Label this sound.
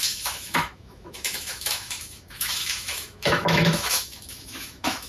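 foil wrapper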